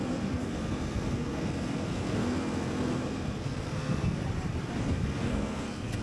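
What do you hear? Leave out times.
Rally car engine running continuously under load over a steady rush of noise, its pitch shifting slightly with the throttle.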